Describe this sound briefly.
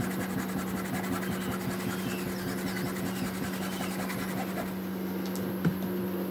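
Hand saw with a long narrow blade cutting by hand through an old hardwood railway sleeper, a fast, steady rasp of back-and-forth strokes.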